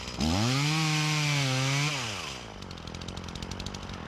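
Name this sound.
chainsaw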